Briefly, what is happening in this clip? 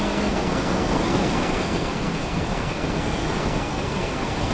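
BMW S1000R's 1000cc inline-four engine accelerating hard.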